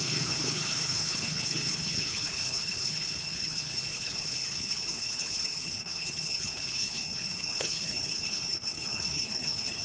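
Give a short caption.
Outdoor ambience: a steady high-pitched insect drone.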